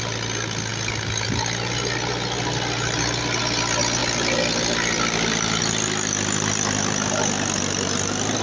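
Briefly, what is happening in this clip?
Farm tractor's diesel engine running steadily while pulling a rotary tiller through the soil.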